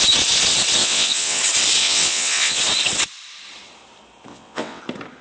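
Compressed-air blow gun blowing out a spark plug: a loud, steady hiss of air for about three seconds that cuts off sharply, followed by a few faint clicks.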